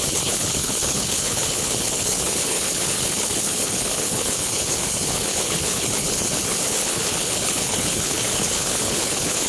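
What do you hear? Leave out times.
Band sawmill blade sawing steadily through a teak log, with two brief dips in the sound.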